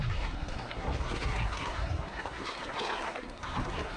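Small choppy waves lapping and splashing around a wading angler, many small splashes close by, with wind rumbling on the microphone in the first second.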